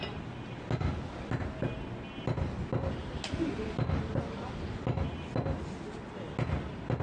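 Butcher's cleaver chopping goat mutton, a dozen or so sharp chops at an uneven pace of about two a second.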